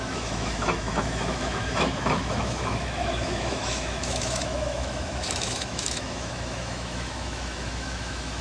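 Heavy truck's diesel engine running steadily as it hauls a lowboy trailer loaded with a tank. A few knocks come between a half and two seconds in, and there are two short hisses around the middle.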